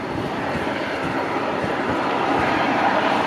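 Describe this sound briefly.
Jet aircraft engine noise.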